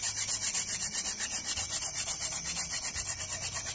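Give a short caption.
Hand-drill fire-making: a wooden spindle twirled rapidly back and forth between the palms, its tip rubbing in a hearth board, a fast scratchy rubbing.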